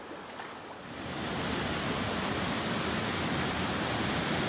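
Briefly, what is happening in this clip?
A creek running over rocks.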